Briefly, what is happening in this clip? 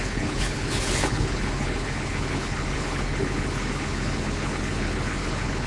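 Case IH Puma 155 tractor's 6.7-litre six-cylinder diesel idling steadily, heard from inside the cab.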